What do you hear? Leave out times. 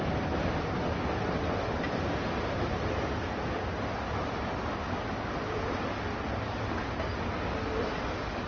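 Heritage electric streetcars running on street track: a steady rumble and clatter of steel wheels on the rails.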